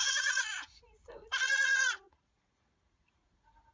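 Young goat kid bleating twice: two loud, wavering calls about a second apart, the second slightly longer.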